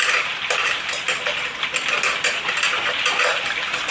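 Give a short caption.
Small clicks and rattles of wires and a plastic sensor module being handled inside a lamp base, over a steady hiss of rain.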